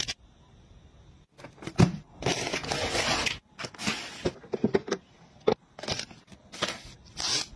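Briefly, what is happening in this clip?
Plastic wrapping on packs of toilet paper and kitchen paper crinkling and rustling in short, irregular bursts as the packs are handled and stacked on a shelf.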